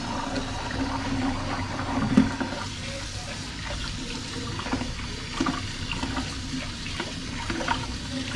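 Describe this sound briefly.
Kitchen faucet running into a stainless steel sink while a bowl is scrubbed under the stream with a dish brush, with light knocks of the dishes.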